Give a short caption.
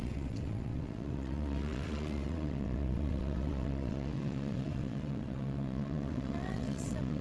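Car cabin noise while driving: a steady low road and engine rumble heard from inside the car.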